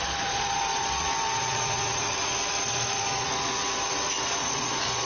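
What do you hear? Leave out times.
Mini LS 220 remote-control coaxial helicopter's electric motors and rotors running with a steady high whine as it flies.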